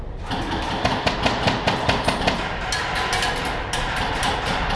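Airsoft guns firing rapid strings of sharp shots, several a second, starting about half a second in with brief pauses between strings.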